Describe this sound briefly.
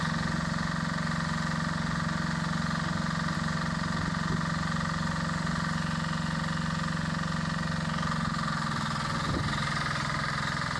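Engine of a ride-on Bobman cubicle bedder running steadily as the machine drives along, with a steady higher-pitched whine alongside the engine note.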